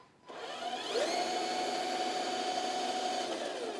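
Electric drive motor and gearbox of a 1/10-scale MD Model UM406 RC truck, run in high gear with the wheels spinning free. It spins up quickly about half a second in, holds a steady high whine, and winds down near the end.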